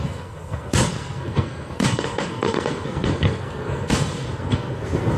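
Aerial fireworks shells bursting at close range: sharp bangs right at the start, about a second in, about two seconds in and again about four seconds in, with a run of smaller crackles between the second and fourth bangs.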